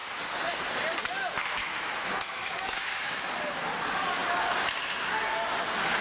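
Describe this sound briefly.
Ice hockey play in progress: skate blades scraping the ice, with sticks and puck clacking in repeated sharp knocks, and voices shouting over it.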